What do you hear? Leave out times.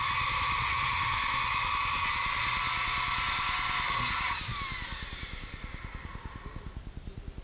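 High-pitched mechanical whine in three runs, each rising in pitch as it starts and stopping suddenly.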